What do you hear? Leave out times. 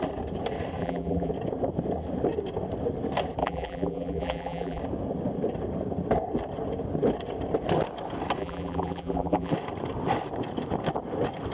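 Wind buffeting the microphone and water rushing past the hull of a Fireball racing dinghy sailing fast in a strong breeze, with frequent sharp slaps of waves and spray against the hull at irregular intervals.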